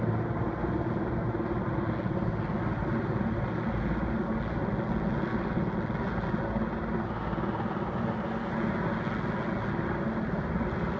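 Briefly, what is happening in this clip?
Sikorsky S-61 heavy-lift helicopter flying over with a long line slung beneath it, its rotor and turbine engines running steadily and loudly throughout.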